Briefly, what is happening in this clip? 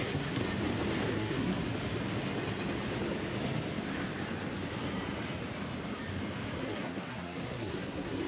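Double-stack intermodal train's well cars rolling past a grade crossing, a steady loud rumble and clatter of wheels on rail.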